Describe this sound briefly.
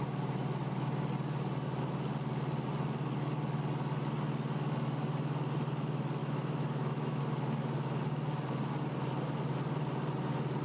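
Liberty XL-2's four-cylinder Continental IO-240 engine and propeller at full takeoff power, heard from inside the cockpit. A loud, steady drone runs through the takeoff roll and lift-off.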